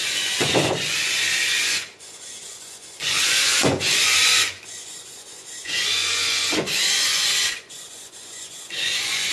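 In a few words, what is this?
robot motor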